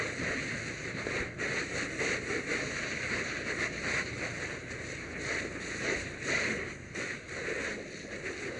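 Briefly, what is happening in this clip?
Fire hose nozzle spraying water onto a burning car, a steady rushing hiss that swells and eases, with the water turning to steam on the fire.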